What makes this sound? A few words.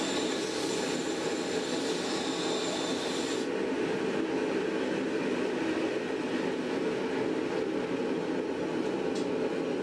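belt grinder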